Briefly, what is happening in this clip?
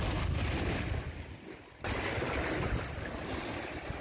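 Small sea waves lapping and washing onto a concrete slipway, with wind gusting on the microphone.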